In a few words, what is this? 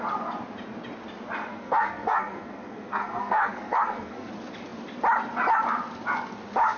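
dog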